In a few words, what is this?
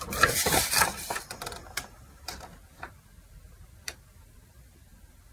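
paper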